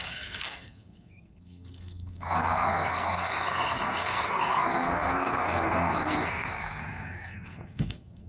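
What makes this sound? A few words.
chainsaw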